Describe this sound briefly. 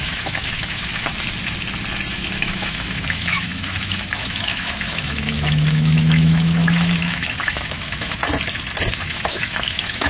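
Pork belly and pork skin sizzling steadily on a hot griddle pan.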